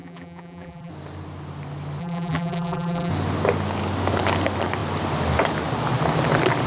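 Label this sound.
foil wrapper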